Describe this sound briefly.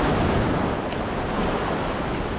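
Surf washing up the beach, with wind buffeting the microphone.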